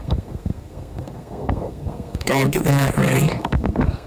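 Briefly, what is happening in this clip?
Wind rumbling and buffeting on the microphone.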